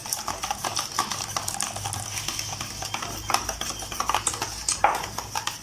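Wire balloon whisk beating batter in a stainless steel bowl, its wires clicking and tapping against the bowl in a quick, irregular patter.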